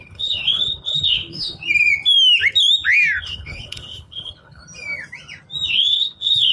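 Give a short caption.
Oriental magpie-robin (kacer) singing.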